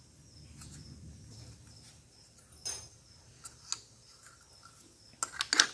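Small metal fittings and hand tools being handled on a workbench: a few faint clicks over a low steady hum, then a quick run of sharp clicks and clinks about five and a half seconds in as the parts are handled and a wrench is picked up.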